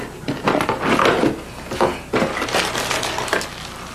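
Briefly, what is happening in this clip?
A cereal box's plastic inner bag being opened, rustled and crinkled in short crackly strokes.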